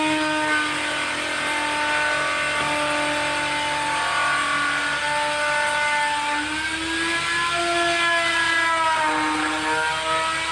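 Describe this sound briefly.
Electric motor of a handheld woodworking power tool running continuously with a steady whine, its pitch sagging and recovering as the tool is worked along the timber.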